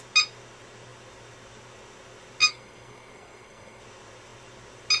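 Revolectrix PowerLab battery charger beeping three short, even beeps about two and a half seconds apart, just after a faint click, as the charge is started and the charger detects the cells.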